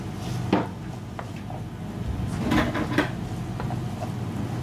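Diced carrots, onions and spring onions sizzling in oil in a nonstick frying pan while a wooden spoon stirs them, knocking and scraping against the pan several times.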